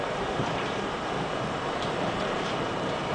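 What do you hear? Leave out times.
Budd R32 subway train running at speed through a tunnel: a loud, steady rumble of wheels on rail with a thin, steady high whine.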